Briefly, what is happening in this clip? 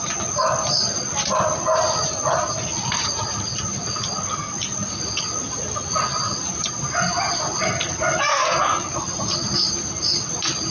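Steady high insect chirring, with several short animal calls over it.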